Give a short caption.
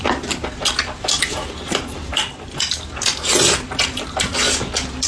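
Eating at a table: chopsticks clicking and tapping against plates, with chewing. A string of short, irregular clicks over a steady low hum.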